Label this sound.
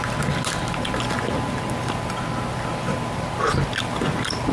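taco shell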